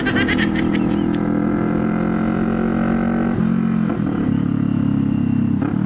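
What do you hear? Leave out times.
CFMoto 400NK's parallel-twin engine running loud through a new aftermarket slip-on muffler fitted without a resonator, heard from the rider's seat while riding.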